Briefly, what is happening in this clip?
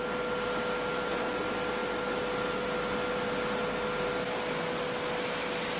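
Steady workshop machine noise, a hiss carrying a constant hum tone.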